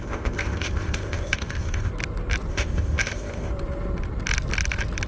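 Segway Ninebot ES4 electric scooter riding on solid tyres over rough pavement: a steady low rumble with irregular rattling clicks as the scooter vibrates, busiest near the end, and a faint wavering whine.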